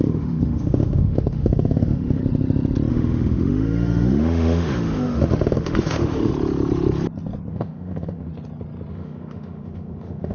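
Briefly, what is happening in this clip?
Trials motorcycle engine revving, its pitch rising and falling again and again as it is ridden.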